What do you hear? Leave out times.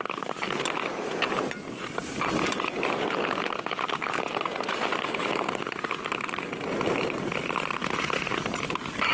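Steel ice-skate blades scraping and gliding over natural ice, a continuous crackling rasp.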